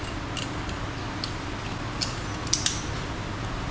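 A few light, sharp metallic clicks and clinks, with a quick cluster near three seconds in, as motorcycle front-fork parts and hand tools are handled during a fork oil-seal rebuild. A steady low workshop hum runs under them.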